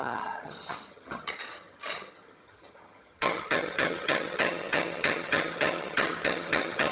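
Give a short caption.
Hand hammer striking hard: a few scattered knocks.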